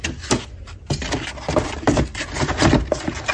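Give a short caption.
Cardboard egg flats being lowered and stacked into a clear plastic tub by hand: repeated scraping and rubbing of pulp cardboard against cardboard and plastic.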